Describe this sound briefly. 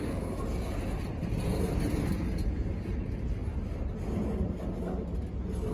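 Freight train of container-loaded flatcars rolling past: a steady noise of steel wheels running on the rails, with faint clicks from the wheels and cars.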